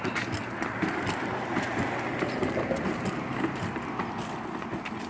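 Hard plastic wheels of a Step2 ride-on push car rolling over a concrete sidewalk: a steady rumble with a scatter of small rattles and clicks.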